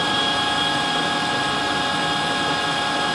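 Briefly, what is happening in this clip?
Metal lathe running steadily, a hum made of several steady tones from the spindle drive and gearing.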